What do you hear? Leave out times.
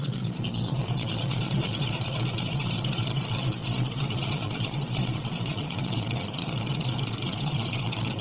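A Ford Mustang GT's 4.6-litre V8 idling through long-tube headers, a catless X-pipe and SLP LM1 mufflers, with HP S292 cams on the stock tune.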